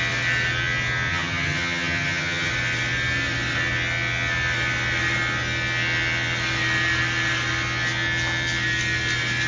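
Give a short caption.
Electric hair clippers running with a steady buzz while shaving hair off a head.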